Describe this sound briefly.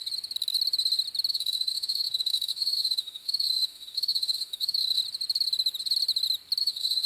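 A chorus of European field crickets (Gryllus campestris) chirping continuously, a steady high-pitched pulsing trill from many insects at once.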